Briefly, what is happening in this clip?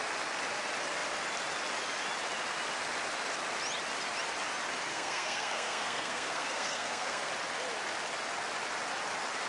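A very large crowd applauding steadily and evenly at the close of a performance.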